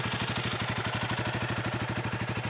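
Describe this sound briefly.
Royal Enfield Guerrilla 450's single-cylinder engine idling steadily just after start-up, with an even exhaust beat.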